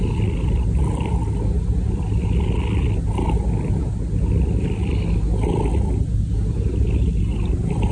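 Domestic cat purring steadily: a continuous low rumble with a faint swell every second or so.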